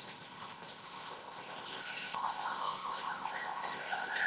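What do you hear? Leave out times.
Forest ambience: birds chirping and calling over a steady high-pitched insect drone.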